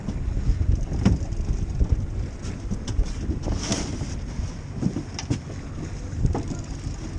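Wind buffeting the microphone as a steady low rumble, with a few sharp knocks and clicks scattered through it.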